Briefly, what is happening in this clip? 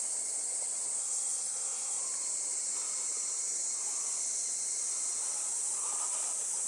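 Insects chirring in a steady, high-pitched drone.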